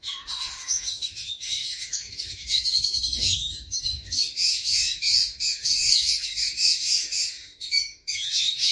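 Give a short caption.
Small songbirds chirping and twittering rapidly and high-pitched, in long runs broken by brief pauses.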